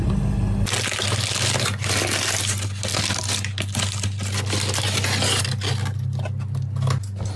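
Baking parchment crinkling and rustling loudly as a baked loaf is lifted out of its paper-lined pan, fading about two-thirds of the way through into quieter, scattered handling sounds.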